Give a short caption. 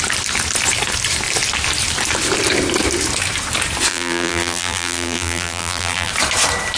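A litter of three-week-old Aussiedoodle puppies eating wet raw food from a shared dish: a steady mass of small smacking, lapping and chewing clicks.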